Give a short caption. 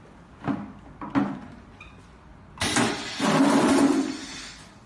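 Pneumatic piston filling machine running two fill strokes.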